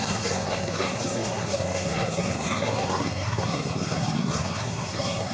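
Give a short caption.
Mahindra Yuvraj mini tractor's single-cylinder diesel engine running steadily while its rear rotary tiller churns through soil, fading gradually as the tractor drives away.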